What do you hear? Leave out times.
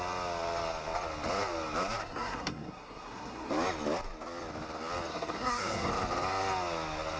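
Yamaha YZ250 two-stroke dirt bike engine revving up and down constantly under hard riding.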